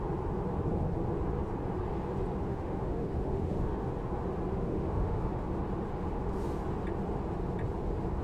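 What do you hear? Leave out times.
Steady road noise inside a Tesla Model 3's cabin at motorway speed, around 100 km/h: the tyres running on wet asphalt, plus wind, with no engine sound. A few faint light ticks sit above it.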